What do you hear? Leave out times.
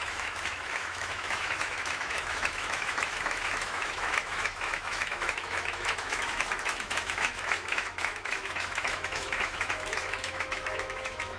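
Audience clapping.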